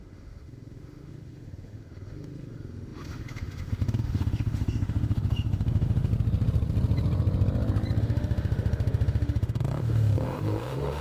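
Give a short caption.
Yamaha R15 V3's single-cylinder engine running through an aftermarket Akrapovič-branded slip-on exhaust.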